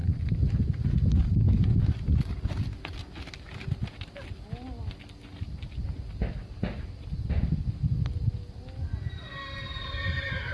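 A horse whinnies near the end, one high call of about a second and a half that wavers and slides slightly down in pitch. Before it, scattered hoofbeats on the sand arena footing.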